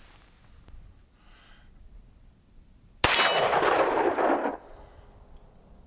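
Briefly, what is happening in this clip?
Glock 9mm pistol.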